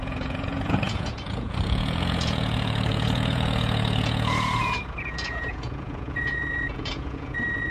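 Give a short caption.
A heavy vehicle engine running.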